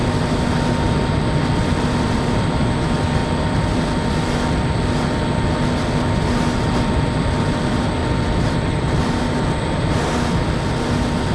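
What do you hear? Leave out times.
Steady wind rush and the hum of an RC foam plane's electric pusher motor and propeller, picked up by a camera on board in flight.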